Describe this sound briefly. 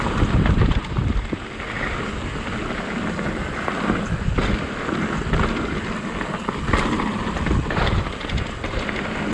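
Mountain bike riding fast down a dirt singletrack: wind rushing over the camera microphone and tyre noise on the dirt, with frequent knocks and rattles as the bike goes over bumps.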